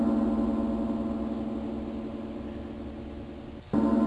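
A gong rings with a deep, steady tone and slowly fades. It is struck again at the very end.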